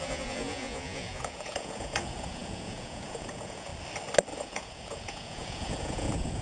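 Wind rushing and buffeting over a masthead camera on a Class 40 sailing yacht running under spinnaker, with the wash of water along the hull, broken by scattered sharp clicks and knocks, the loudest about four and a half seconds in.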